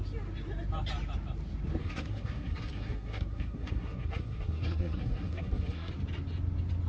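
City bus engine and road noise heard from inside the cabin: a steady low drone that grows louder in the second half, with irregular clicks and rattles over it.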